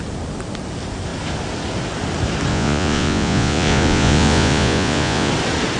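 Ocean surf breaking and washing up the sand, swelling to a peak about halfway through and then easing, with wind buffeting the microphone.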